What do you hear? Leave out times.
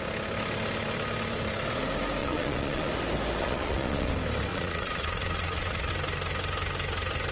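Hino Dutro truck's diesel engine idling with a knocking note while its inline injection pump is adjusted.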